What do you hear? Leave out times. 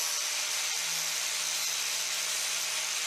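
Angle grinder fitted with a sanding disc, running steadily with a high whine as the disc sands the coped end of a piece of wood trim to a back angle.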